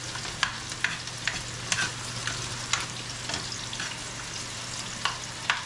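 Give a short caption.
Chopped onion frying in oil in a non-stick pan, sizzling steadily.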